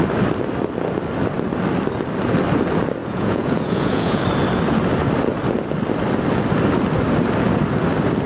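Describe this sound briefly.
Many fireworks and firecrackers going off at once: a dense, continuous crackling and popping with no pause, cut through now and then by a few short whistles.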